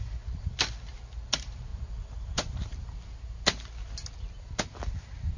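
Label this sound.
chopping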